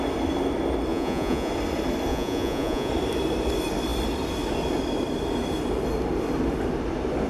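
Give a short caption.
Thalys PBKA high-speed electric trainset rolling slowly past on station tracks.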